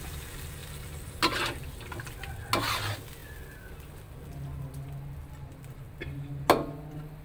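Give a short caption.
Spiced fish sizzling in a hot wok as a little broth is poured in.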